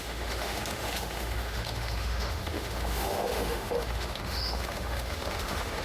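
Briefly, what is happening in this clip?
Sugar syrup boiling with pieces of petha (ash gourd) in a stainless-steel pot, a steady bubbling sizzle as the syrup is boiled down to thicken. Now and then a steel spoon stirring and clicking against the pot.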